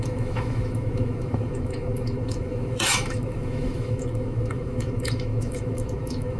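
A metal spoon scooping and scraping soft cooked filling in a frying pan and pressing it into a hollowed round courgette: small soft squishes and clicks, with one short, louder scrape about three seconds in. A steady low hum sits under it all.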